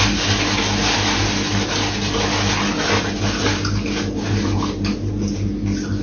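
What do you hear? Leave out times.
Soft rustling and crinkling of a paper towel being handled and folded.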